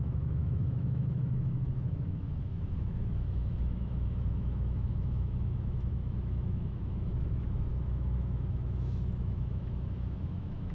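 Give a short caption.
Truck engine and road noise heard inside the cab while driving.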